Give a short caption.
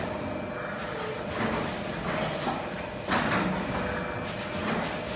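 An automatic cup fill-and-seal machine running, with repeated sharp clacks and knocks from its moving stations and a steady hum underneath.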